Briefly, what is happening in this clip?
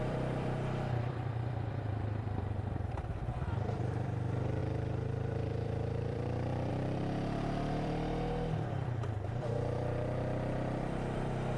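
Honda Rebel 500's parallel-twin engine running under way. The engine pitch climbs steadily, with several brief dips and recoveries.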